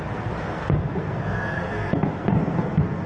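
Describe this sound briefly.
Aerial fireworks shells bursting: a string of sharp bangs over a continuous rushing noise.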